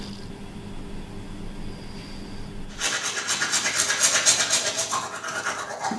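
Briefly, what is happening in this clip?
Water poured into a glass tumbler.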